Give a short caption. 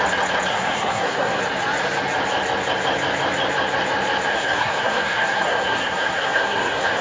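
Diesel engine of an Alishan Forest Railway train running steadily, with a rapid even pulse and a steady whining tone.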